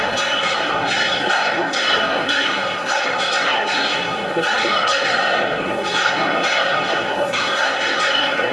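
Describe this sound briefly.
Church-tower bells pealing: many bells struck in quick, irregular succession, each stroke ringing on into the next. This is a festive peal welcoming the procession as it stands before the church.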